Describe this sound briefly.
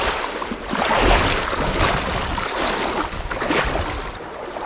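Wading boots splashing through a shallow, rocky stream, a splash with each stride, over the steady rush of the water.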